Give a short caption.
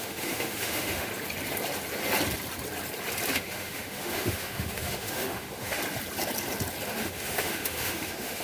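Churning white water washing and splashing against a concrete wall: a steady rushing wash broken by small irregular splashes.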